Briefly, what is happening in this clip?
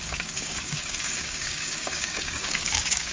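Fish frying in a pan: a steady sizzle with scattered sharp crackles.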